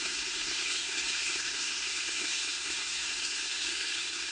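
Chunks of beef pot roast searing in hot fat in an aluminium pressure-cooker pot, making a steady sizzle.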